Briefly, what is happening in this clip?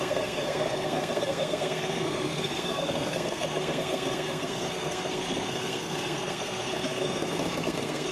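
Electric hand mixer running steadily, its twin beaters whipping instant coffee, sugar and hot water into dalgona cream in a steel bowl.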